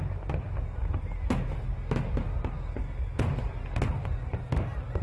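Aerial firework shells bursting in a display: a string of sharp bangs, spaced irregularly about half a second to a second apart, each trailing off in an echo, over a steady low rumble.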